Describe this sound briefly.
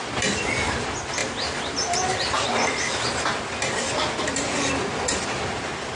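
Flat metal spatula stirring a thick pork and potato curry in a steel kadai.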